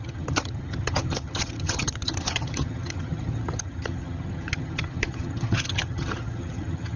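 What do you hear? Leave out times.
Thin clear plastic bags crinkling and crackling as small squishy toys sealed inside them are picked up and handled, in irregular bursts of sharp crackles.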